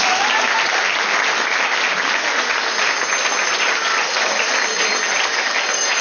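Audience applauding loudly and steadily at the end of a stage play.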